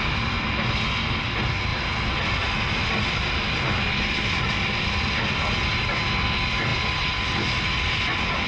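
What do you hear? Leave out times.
Canadian Pacific 2816, a 4-6-4 Hudson steam locomotive, working past with a train.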